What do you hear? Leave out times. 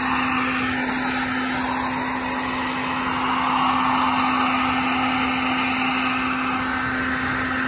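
Electric heat gun running steadily, its fan and motor giving a constant whooshing hum.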